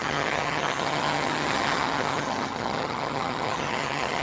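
Steady rumble of vehicle engines and street traffic, even in loudness throughout.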